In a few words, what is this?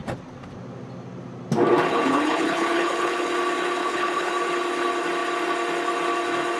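starter motor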